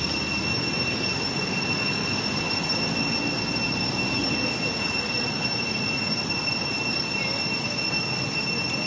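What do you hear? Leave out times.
Steady background drone: a constant high-pitched whine over an even hiss, unchanging throughout.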